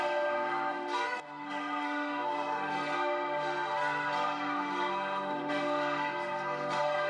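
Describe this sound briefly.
Church bells pealing, many strikes overlapping into a continuous ringing.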